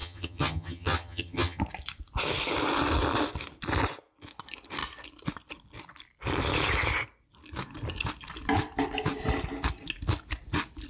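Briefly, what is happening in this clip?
Close-miked eating of spicy noodle soup: steady chewing with many rapid wet mouth clicks, broken by four loud slurps.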